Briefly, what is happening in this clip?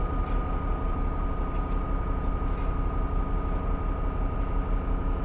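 Tractor diesel engine running steadily under a working throttle, with a steady high whine on top.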